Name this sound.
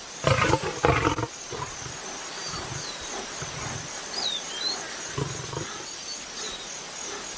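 lion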